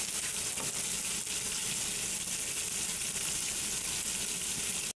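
Banana halves frying in butter and sugar in a stainless steel skillet, a steady sizzle that cuts off abruptly about five seconds in.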